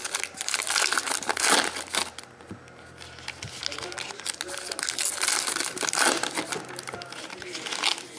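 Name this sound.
card pack wrapper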